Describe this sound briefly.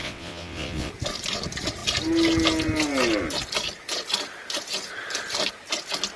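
Milk squirting by hand from a cow's teats into a plastic container: a run of quick, rhythmic squirts.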